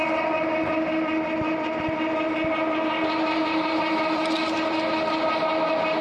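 Charcoal briquette extruder machines running: a loud, steady machine whine made of several even tones over a noisy rumble.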